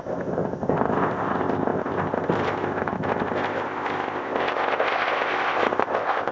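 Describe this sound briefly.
Wind rushing over the camera's microphone as a paraglider flies.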